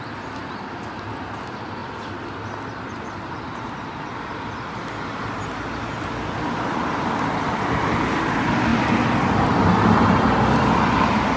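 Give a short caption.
Street traffic: a vehicle passes on the road.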